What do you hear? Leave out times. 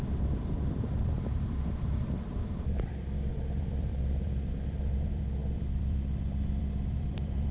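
A sailboat's auxiliary engine running with a steady low drone.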